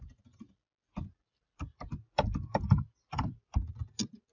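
Computer keyboard typing: irregular keystrokes, a short pause about half a second in, then a quicker run of keys.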